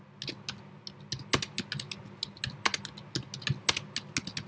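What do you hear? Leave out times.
Typing on a computer keyboard: irregular runs of key clicks.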